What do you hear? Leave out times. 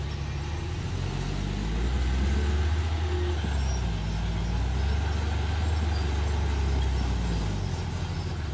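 Diesel engine of a small construction machine working under load, its revs rising and falling again and again.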